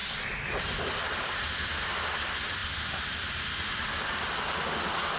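Abrasive blast nozzle running with a steady, loud hiss as it strips rust and paint off a steel tipper body.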